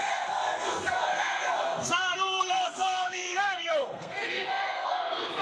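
Large crowd of people shouting together, many voices overlapping without a break.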